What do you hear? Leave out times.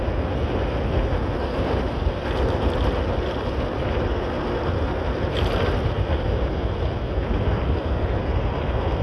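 Wind rushing over the microphone of a moving motorcycle.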